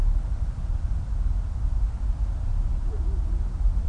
muddy path and already wet shoes, birds sing and flutter, river gull and hydro power plant from afar
Markovci, Slovenia, 15 November 2012, 15:51